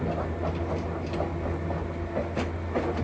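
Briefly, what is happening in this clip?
Tokyu 8500 series electric train running, heard from inside the car.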